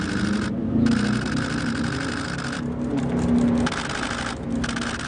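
Handling noise on the camera's microphone: a loud rubbing hiss that cuts in and out abruptly several times, over a steady low hum.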